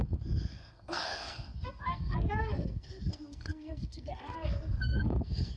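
Children's high-pitched voices calling out without clear words, with a breathy noise burst about half a second in, over heavy low rumble from wind and handling on the phone's microphone as it swings.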